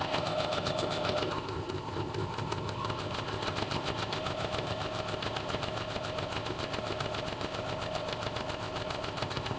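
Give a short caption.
Electric sewing machine stitching through flannel, the motor whirring under a fast, even clatter of needle strokes.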